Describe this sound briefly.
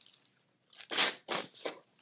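Boiled crawfish being eaten close to the microphone: shells cracking and peeling, with chewing in between.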